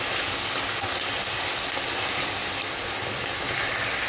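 Chanterelle mushrooms, onion and sour cream sizzling steadily in a frying pan, with a few light clicks and scrapes of a plastic slotted spatula stirring them.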